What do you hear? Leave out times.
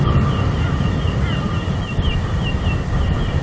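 Low rumble of a train fading away into the distance.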